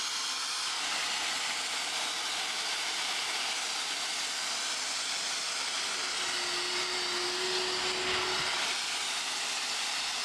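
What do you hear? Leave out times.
Steady, loud hiss of steam escaping from the Indian Railways WP-class steam locomotive No. 7161 'Akbar', blowing out low along its side by the wheels.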